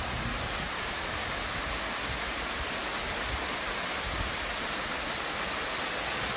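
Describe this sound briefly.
Small waterfall cascading over limestone boulders.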